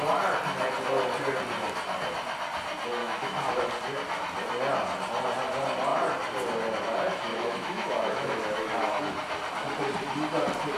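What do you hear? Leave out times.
American Flyer S-gauge model trains running on the layout: a steady whir of the locomotive motors with the rumble of wheels on the track, shifting slightly in pitch as the trains move.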